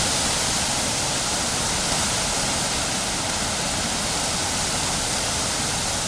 Mons, Belgium - Wind in the trees
A strong wind is blowing in the poplar trees. Weather is not very good, would it be a good time to hear a simple wind in the trees ?
October 2017